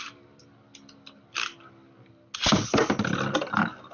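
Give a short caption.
Intermittent clicks and clattering from Beyblade tops and launchers being handled.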